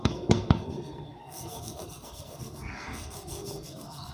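Chalk on a blackboard: a few sharp taps, then a fast, even run of high-pitched scratching strokes.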